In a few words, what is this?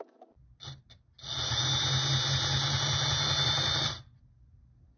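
electric motor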